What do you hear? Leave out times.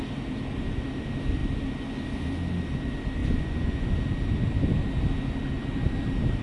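R62 New York City subway train running slowly along an elevated track, wheels rumbling on the rails.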